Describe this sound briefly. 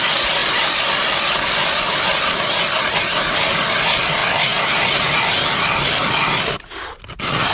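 Hand-cranked ice auger grinding and scraping steadily as its blades shave down through thick lake ice while drilling a test hole to check ice thickness.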